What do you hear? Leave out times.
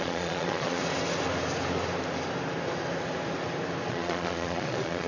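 Diesel engine and hydraulics of a Hitachi 870 XXL high-reach demolition excavator running steadily under load, with a faint high squeal now and then. A few short knocks and cracks come through as its crusher jaw works the concrete.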